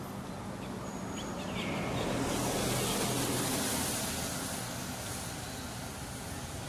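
A motor vehicle passing: a rushing noise with a low engine hum that swells to a peak about halfway through and then fades away.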